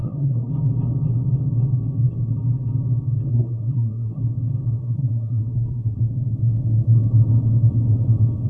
Florac, France - Antenna drones
This is a very big antenna, supported by cables. This is the invisible drone sounds of the wind, recorded with contact microphones.
Used : Audiatalia contact miscrophones used mono on a cable.